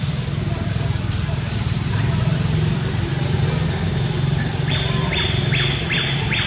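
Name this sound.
bird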